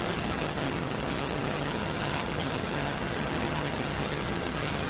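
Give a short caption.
Covered hopper cars of a slow BNSF grain train rolling past: steady rumble of steel wheels on the rails, with a few sharp clicks as wheels pass over rail joints.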